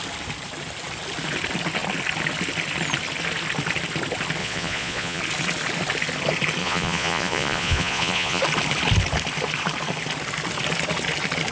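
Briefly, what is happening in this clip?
Water trickling and running steadily.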